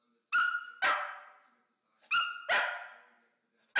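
Scottish Terrier barking sharply five times, the barks coming in pairs, to count out an answer.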